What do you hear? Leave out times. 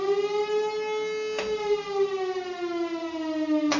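Siemens-Schuckert E57 electric motor siren sounding an undulating warning wail: the pitch climbs, holds briefly at the top.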